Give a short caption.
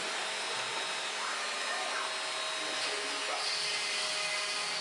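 CNC router spindle running steadily under dust extraction while it mills holes into a wooden board, giving a continuous motor and suction noise.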